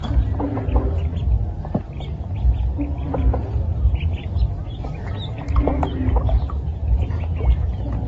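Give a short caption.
Pekin ducklings peeping: many short, high cheeps overlapping.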